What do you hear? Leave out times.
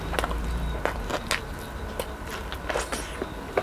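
Close-up eating sounds of fried chicken.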